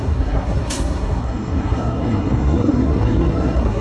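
Low, steady rumble of street traffic outdoors, with a brief sharp click about a second in and a faint hum rising near the end.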